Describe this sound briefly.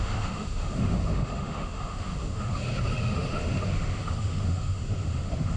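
Underwater rush of fast spring water against a GoPro housing in strong current: a steady low rumble.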